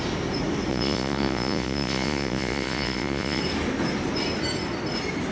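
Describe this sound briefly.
Steam locomotive with a string of open freight wagons rolling slowly over points, the wheels squealing high and metallic over a steady rumble.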